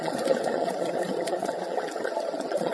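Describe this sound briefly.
Scuba diver's breathing through a regulator underwater.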